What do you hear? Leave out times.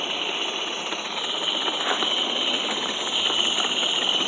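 Accucraft three-cylinder live-steam Shay model locomotive running along the track with a continuous rattling mechanical chatter from its cylinders and geared drive. It is on a test run after its seized cylinders and crank were freed.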